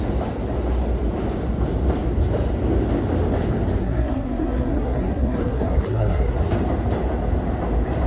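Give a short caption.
Budd R32 subway train running through the station: a steady rumble of wheels on rails with clicking over the rail joints.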